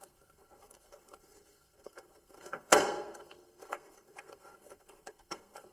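Small metallic clicks and scrapes as a new brake hose end is fitted and threaded into its fitting behind the brake caliper, with one sharp clack about three seconds in.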